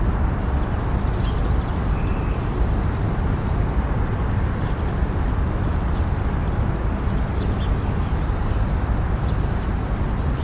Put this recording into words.
Quai de la gare, DPA 4011 + bonnettes DPA + PSP2 + DAT